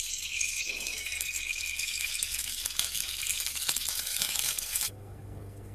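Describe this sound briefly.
Cooking oil poured into a hot metal wok, hissing and sizzling as it hits the pan, with a slowly falling tone over the hiss.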